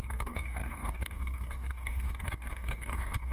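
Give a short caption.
Mountain bike rolling fast down a bumpy dirt trail: wind buffeting the microphone as a steady low rumble, over a constant dense rattle of the bike and its mount over the bumps.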